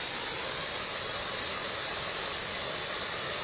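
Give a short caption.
Hot-air balloon's propane burner firing in one long continuous burn, a loud, steady rushing blast, heating the envelope for lift-off.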